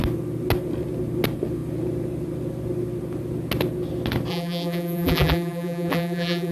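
A scattered run of short, sharp clicks and taps over a steady low hum, the loudest a quick cluster about five seconds in.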